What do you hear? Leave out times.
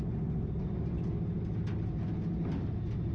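Outlaw late model race car's V8 engine heard from inside the cockpit.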